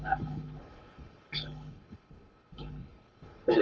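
A man's voice heard over a video-call microphone: a few short, isolated vocal sounds in quiet gaps, with a low hum that cuts in and out with them, then a spoken "okay" near the end.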